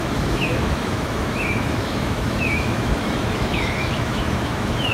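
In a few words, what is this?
bird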